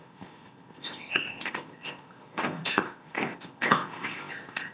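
Metal fork clinking and scraping against a ceramic plate as fried noodles are twirled: a handful of sharp clicks, the loudest two a little after three and a half seconds in and near four seconds. A few faint short high squeaks come in between.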